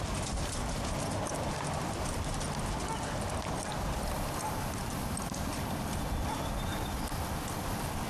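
A horse's hoofbeats on the soft sand of an arena as it moves at a jog under a rider, over a steady low rumble, with one sharp click about six and a half seconds in.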